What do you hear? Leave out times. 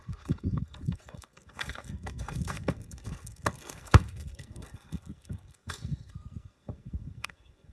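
Border collie pushing a basketball along an asphalt driveway.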